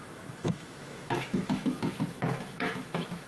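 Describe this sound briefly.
A cat's paws batting at a glass window pane: a single tap.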